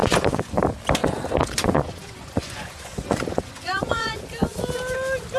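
Wind buffeting the microphone in gusts on an open boat over choppy water. In the second half, voices call out in long cries that rise and fall in pitch.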